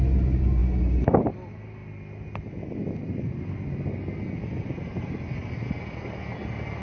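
Car engine drone heard from inside the cabin while driving slowly on a dirt road, cutting off suddenly with a short knock about a second in. After that comes a much quieter outdoor background: a faint low rumble and rustle with a single faint click.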